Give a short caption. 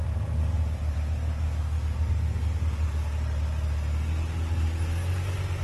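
Jeep engine running off-road at low revs, the note rising and falling as it works over the terrain.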